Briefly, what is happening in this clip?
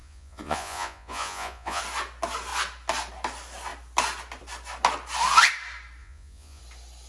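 Plastic wallpaper smoother rubbed firmly over grasscloth wallpaper, pressing down a seam in groups of repeated strokes with pauses between.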